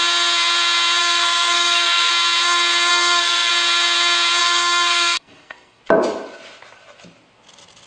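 Handheld rotary carving tool running at a steady high speed, a constant whine that cuts off suddenly about halfway through. Then comes one sharp knock, followed by the faint scratching of a felt-tip marker on walnut boards.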